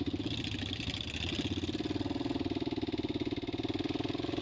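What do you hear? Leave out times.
Motorcycle engine running steadily while riding.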